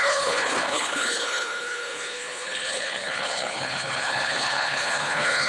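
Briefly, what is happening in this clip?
Rave ENV 90 nitro RC helicopter in aerobatic flight: its two-stroke glow engine and rotor whine continuously, the pitch rising and falling over and over as it is thrown through manoeuvres.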